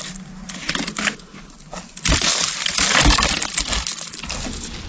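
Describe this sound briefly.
Dry dead branches cracking and snapping as they are gathered and dragged over stony ground.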